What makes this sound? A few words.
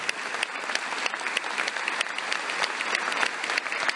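applause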